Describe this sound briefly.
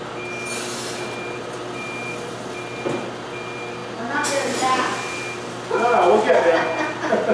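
Large commercial kettle popcorn popper's load/dump alarm sounding a high, evenly repeated beep over the machine's steady hum: the signal that the batch has finished and the kettle is ready to be dumped.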